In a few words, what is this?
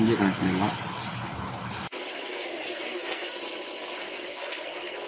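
wire handling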